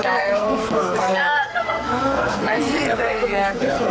Ingá, Niterói - Rio de Janeiro, Brazil - Glauber's Bar
End of meeting in the Glauber's bar.
- Boa Viagem, Niterói - Rio de Janeiro, Brazil, 5 November 2012, ~18:00